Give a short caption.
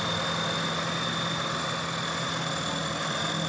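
Diesel engine of a tandem steel-drum road roller running steadily.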